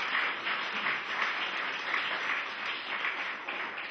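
Audience applauding, a dense steady patter of clapping that eases slightly towards the end.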